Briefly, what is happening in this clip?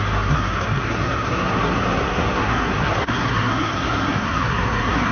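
Tractor engine running steadily as the tractor drives along, heard from the driver's seat close to its upright exhaust stack.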